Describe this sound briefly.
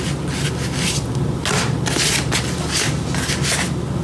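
Pancakes being handled and laid onto paper plates: a string of short papery rustles and soft taps.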